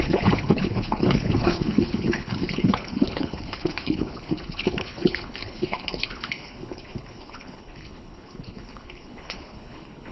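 Thick coconut milk poured from a jug into a steel pot of fish curry, splashing and dribbling as it goes in, tailing off about six and a half seconds in.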